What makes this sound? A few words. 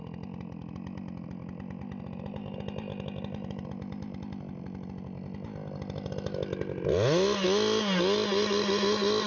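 chainsaw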